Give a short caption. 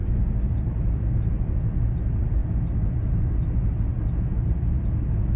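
Cummins ISX diesel engine of a Kenworth W900L idling, heard from inside the cab as a steady low drone.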